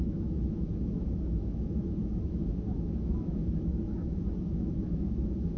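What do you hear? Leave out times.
Steady low cabin rumble of a Boeing 737-800 taxiing, its CFM56 engines at low thrust, heard from a seat over the wing, with faint passenger chatter in the background.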